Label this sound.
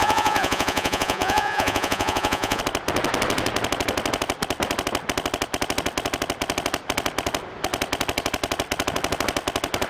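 paintball marker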